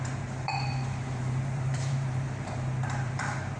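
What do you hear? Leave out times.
Metal cookware and utensils clinking and knocking at irregular moments, a few of the strikes ringing briefly like a struck pot, over a steady low hum.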